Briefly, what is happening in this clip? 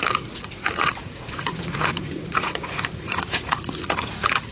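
A beagle gnawing on a chew treat.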